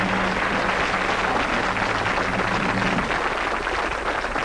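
Studio audience applauding, a dense steady clapping, with a low held tone underneath for about the first three seconds.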